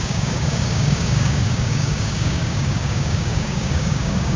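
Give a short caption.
Steady rushing outdoor noise with a low rumble and no distinct events.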